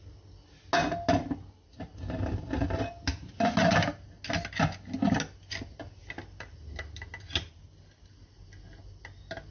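Aluminium pressure cooker lid being fitted and locked shut: a run of sharp metal clanks and scrapes, the loudest about three and a half seconds in, then a few lighter clicks from the handle.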